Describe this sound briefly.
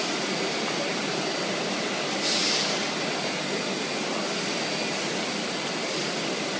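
PADE five-axis CNC machining centre running: a steady machine noise with a faint high steady whine, broken by a few short hisses.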